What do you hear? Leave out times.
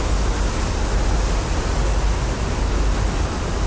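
Steady, loud rushing noise with a deep, wavering rumble underneath, on the open deck of the Blue Star Ithaki car ferry as it manoeuvres alongside the quay: wind on the microphone mixed with the ship's engines.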